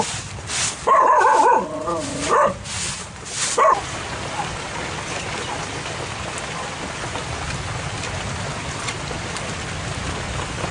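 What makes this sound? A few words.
dog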